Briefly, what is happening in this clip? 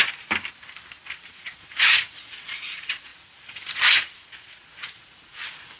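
Paper rustling in a series of short bursts as a large sheet is handled.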